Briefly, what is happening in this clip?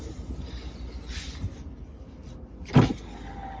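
Car engine idling, heard from inside the cabin as a steady low hum.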